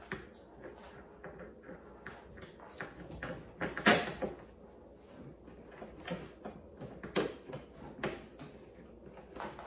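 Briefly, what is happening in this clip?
Handling and assembly noise from a Sun Joe electric lawn mower being put together: scattered clicks, knocks and rattles as the handle tubes and clips are fitted into the plastic mower body.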